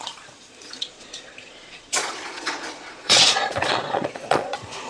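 Small metal pieces being washed by hand in a plastic bowl of water: a splash about two seconds in, then water sloshing and metal clattering against metal, with a sharp clink a second later.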